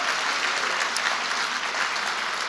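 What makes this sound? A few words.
crowd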